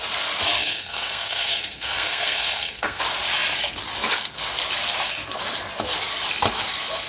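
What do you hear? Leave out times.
Dry roasted lentils, red chillies and curry leaves poured from a steel plate into a stainless-steel mixer-grinder jar.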